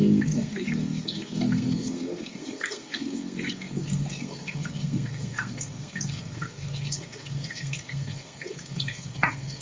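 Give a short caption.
Rain falling, with many close drops dripping and splashing in an irregular patter over a steady hiss.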